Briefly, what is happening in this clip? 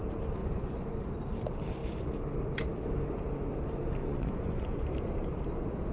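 Steady open-air background noise on a small boat on a lake.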